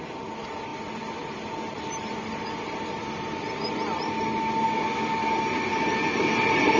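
Koleje Wielkopolskie 48WEb electric multiple unit approaching and pulling into the platform, its sound growing steadily louder as it nears. A steady whine runs through it, and wheel-on-rail rumble builds near the end.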